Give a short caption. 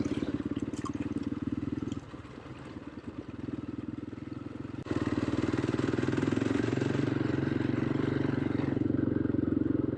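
Quad bike (ATV) engine running as it is ridden.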